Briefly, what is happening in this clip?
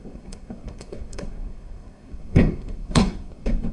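Lego Technic plastic parts being handled and pressed together by hand: scattered sharp clicks and knocks of pins, beams and wheels snapping into place.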